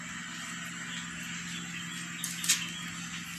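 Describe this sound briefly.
A steady low mechanical hum, unchanging throughout.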